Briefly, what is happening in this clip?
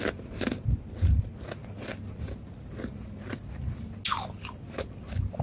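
Powdery freezer frost being bitten and chewed: irregular soft crunches.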